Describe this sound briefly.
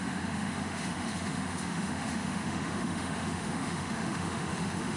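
Yanmar 82V rice combine harvester running steadily under load as it cuts and threshes rice, its diesel engine and machinery making an even, continuous drone.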